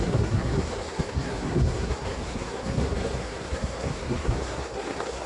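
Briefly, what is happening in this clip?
Water running and rushing into a black water storage tank, now filling fast after a blocked inlet pipe was cleared.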